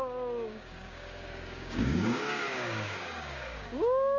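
Car's newly installed engine running after being started, revved about halfway through with its pitch falling back as it settles. Near the end a loud, long, steady high tone begins.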